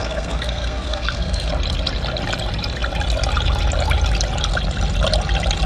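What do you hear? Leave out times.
Liquid pouring steadily into a container, with a splashing, crackling rush.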